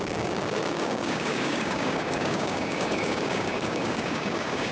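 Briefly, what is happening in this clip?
Light twin-turbine helicopter, a Mi-2, flying low and hovering: steady rotor and turbine noise with a faint high whine, mixed with wind buffeting the microphone and choppy water.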